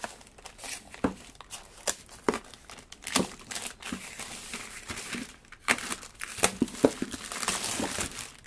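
Plastic courier mailer bag crinkling and rustling as it is handled and slit open with a utility knife, with irregular sharp crackles and a longer stretch of continuous rustling in the middle.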